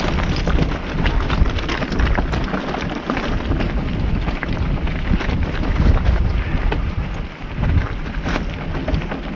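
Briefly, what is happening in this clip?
Mountain bike rolling fast over loose gravel and stones, its tyres crunching and the bike clattering in quick irregular clicks.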